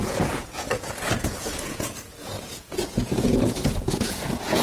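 Cardboard shipping box and the white wrapping around a truck grill being handled while unpacking: irregular rustling and crinkling with light knocks and taps.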